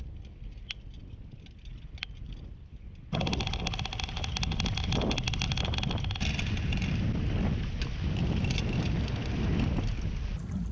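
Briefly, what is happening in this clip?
Wind rumbling on the microphone and water rushing along the hulls of a Hobie 16 catamaran under sail.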